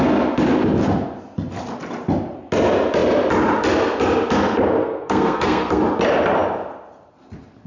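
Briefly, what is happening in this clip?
Hammer nailing wooden carpet tack strip down onto a wood subfloor: quick runs of sharp blows, several to each nail, with short pauses between runs as the strip is moved along the wall.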